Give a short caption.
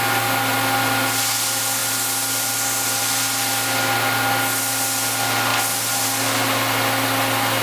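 Steady machine hum with a few fixed whining tones from the powered-up Niigata HN100B horizontal machining center.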